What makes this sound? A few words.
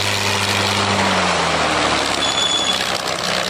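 aircraft engine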